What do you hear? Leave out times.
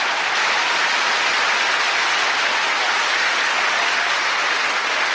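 Audience applauding steadily.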